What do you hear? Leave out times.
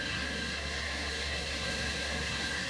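Tormach PCNC 1100 CNC mill's spindle running.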